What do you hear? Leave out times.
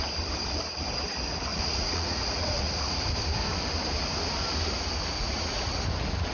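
Sea water washing against rocks, with wind rumbling on the microphone and a steady high-pitched hiss above it.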